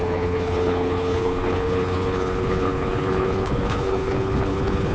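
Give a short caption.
Yamaha MX King single-cylinder four-stroke engine, bored up to about 170 cc, running hard at high revs at highway speed.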